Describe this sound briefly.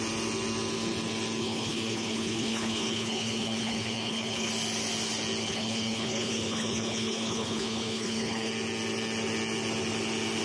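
CNC gasket-cutting table running steadily as its head cuts rings in a graphite composite sheet, a dense mechanical whir with a steady hum.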